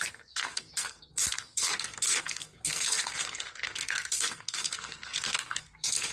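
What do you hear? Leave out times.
Green mussel shells clattering against each other and the metal wok as they are stirred with a metal spatula: a dense, irregular run of hard clinks and scrapes.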